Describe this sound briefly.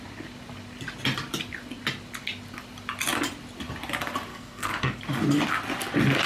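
People eating noodle soup: chewing, with forks and spoons clicking against bowls now and then.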